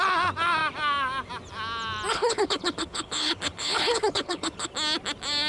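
Budgerigars chattering and warbling: quick squeaky notes that rise and fall, turning after about two seconds into a fast run of clicks mixed with short chirps.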